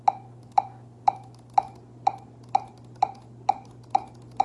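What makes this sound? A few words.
metronome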